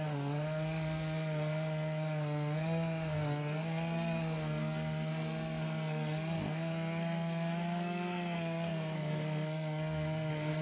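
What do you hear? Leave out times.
Stihl MS 881 two-stroke chainsaw on a Granberg chainsaw mill, running at full throttle under load as it rips a slab lengthwise through a huge willow log with a 64-inch bar and ripping chain.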